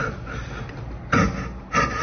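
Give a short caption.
Coping saw cutting through timber to remove the waste from a dovetail socket.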